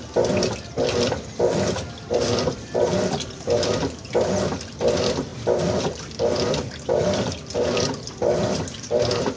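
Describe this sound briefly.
Top-loading washing machine agitating a wet load.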